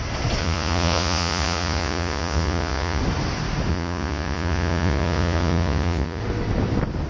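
Wind rushing over the microphone of a Honda PCX 125 scooter on the move, with the scooter's single-cylinder engine running low underneath and its note shifting about halfway through.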